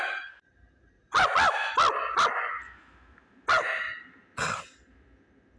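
A person's voice imitating a Maltese's high yapping barks: a run of four quick yaps a little over a second in, then two single yaps about a second apart.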